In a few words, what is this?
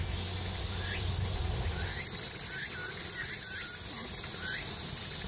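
insects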